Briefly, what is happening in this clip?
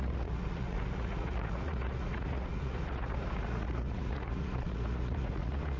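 Triumph Speed Twin 1200's parallel-twin engine running at a steady cruise while the motorcycle is ridden, with wind noise rushing over the microphone.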